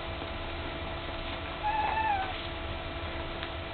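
A nearly three-week-old puppy gives a single short whine about two seconds in. The whine is high-pitched and rises slightly, then falls. A faint steady hum runs underneath.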